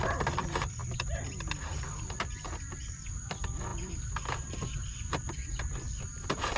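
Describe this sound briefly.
Irregular clicks, scrapes and rattles of a wire-mesh snake trap being unfastened with a thin wire and slid out of its plastic sleeve, over a steady high insect drone.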